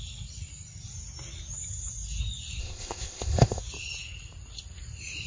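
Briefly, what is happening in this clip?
Insects and birds chirping steadily in the background, with two sharp clicks or snaps.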